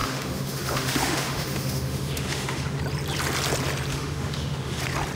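Steady low drone of a motor running at a constant pitch, with faint scattered ticks over it.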